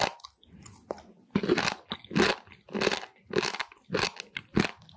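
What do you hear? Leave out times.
Close-miked chewing of raw warty sea squirts (Styela plicata).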